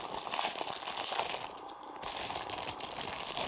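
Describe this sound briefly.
Packaging crinkling and rustling as it is pulled open by hand.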